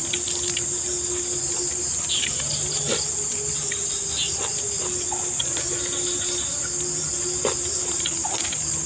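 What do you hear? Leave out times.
Steady high-pitched chorus of crickets or other insects, with faint scattered clicks.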